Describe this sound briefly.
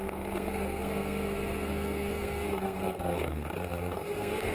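Small competition car's engine pulling at high revs, heard from inside the stripped, roll-caged cabin as the car is driven hard.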